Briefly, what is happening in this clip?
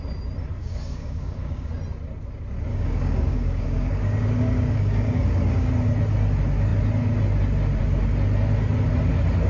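Volvo B9TL double-decker bus's Volvo D9B 9.3-litre diesel engine and ZF six-speed automatic gearbox, heard from the upper deck as a steady low drone.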